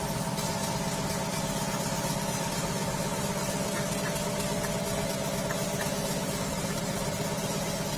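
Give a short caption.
Open-type Dorin 30 HP refrigeration compressor, belt-driven by a 15 HP electric motor, running steadily on R22 with an even hum.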